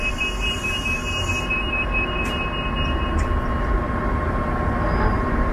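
Sheffield Supertram tram standing at the platform, giving a steady electrical whine over a low rumble. A pair of higher steady tones cuts off about three seconds in.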